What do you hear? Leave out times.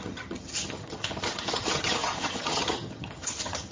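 Brown kraft paper crinkling and rustling as it is folded by hand into a packet around pieces of charcoal.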